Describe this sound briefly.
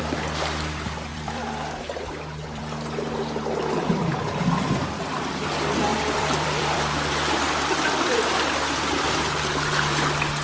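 Water sloshing and surging against the rock walls of a narrow cave pool: seiche waves set off by a distant earthquake.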